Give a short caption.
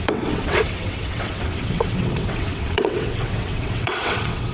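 Meat cleaver chopping raw meat and bone on a thick round wooden chopping block.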